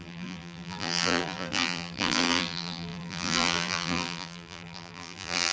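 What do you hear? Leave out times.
Pet monkeys eating from a dish: scattered rustles, scrapes and small clicks of food and dishware.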